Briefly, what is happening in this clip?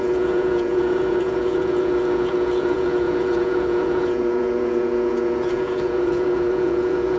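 Drill press running with a steady hum while a twist drill bores holes through two clamped metal pieces for roll pins.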